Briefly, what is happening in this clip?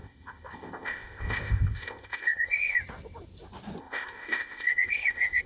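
Chickens giving short, high chirps in little groups.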